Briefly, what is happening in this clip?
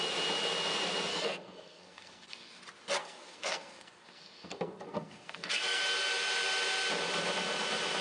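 Electric drill turning a spot weld cutter bit into a steel car body panel, cutting out the spot welds. It runs in long steady stretches with a high whine that dips in pitch under load.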